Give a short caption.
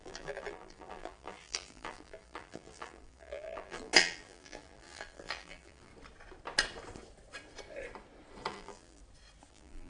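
Steel tire levers clinking and scraping against the metal wheel rim as the tire bead is pried off, in sharp irregular clinks.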